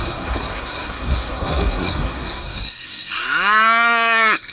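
Rain falling for about three seconds, then a cow mooing: one long moo of about a second, followed by a shorter falling call at the end.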